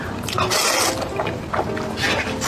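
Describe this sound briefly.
A person loudly slurping noodles: four wet sucking slurps.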